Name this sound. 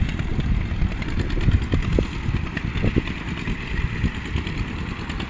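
tractor engine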